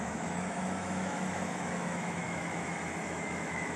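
Diesel multiple unit running slowly into the platform: a steady low engine hum, slowly growing louder, with a thin high whine joining about one and a half seconds in.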